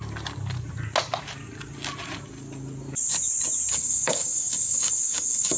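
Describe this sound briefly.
Roosters crowing over outdoor cooking sounds, with sharp knocks and clicks throughout.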